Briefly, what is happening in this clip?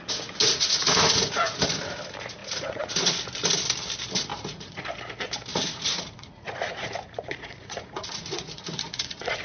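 Raw cauliflower florets tumbling out of a bowl onto a foil-lined baking tray and being spread by hand.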